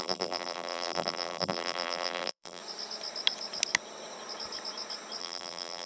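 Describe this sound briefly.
Insects chirping in a steady, pulsing night chorus.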